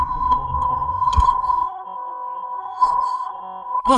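Patient monitor's flatline alarm: one continuous high beep held at a steady pitch, the sign that the patient's heart has stopped. A low rumble sits under it and stops about two seconds in.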